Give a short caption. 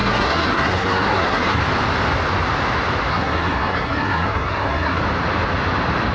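Airbus Beluga XL's twin Rolls-Royce Trent 700 turbofans running at taxi power.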